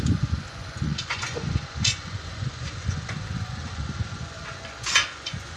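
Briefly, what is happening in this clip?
Scattered light metallic clicks and taps of nuts and bolts being fitted by hand to a steel angle-iron battery rack, over a low uneven rumble.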